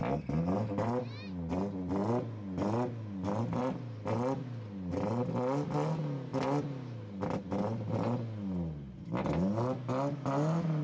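Car engine revved over and over in short throttle blips, the pitch climbing and dropping back with each one, about twice a second.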